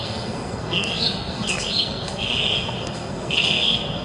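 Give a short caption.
Songbird singing a long run of varied chirping phrases, each note repeated several times before it switches to another, over steady background noise.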